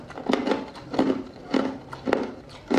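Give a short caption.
Hard clear ice being bitten and crunched in the mouth.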